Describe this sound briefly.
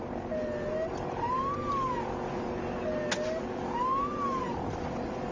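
Russian police car siren cycling: a short low note.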